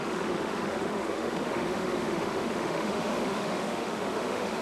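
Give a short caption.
Close-range noise of a Marine CH-53 heavy-lift helicopter running on the ground, its rotor and turbines making a loud, even roar.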